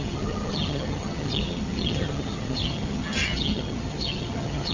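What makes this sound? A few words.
songbird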